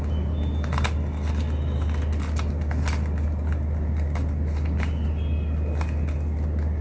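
Plastic layers of a Rubik's Cube clicking and clacking irregularly as they are twisted by hand, over a steady low hum.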